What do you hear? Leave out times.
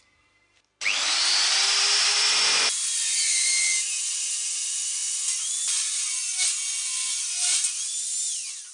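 Rotabest magnetic drill with an annular cutter boring through a steel welding-table top.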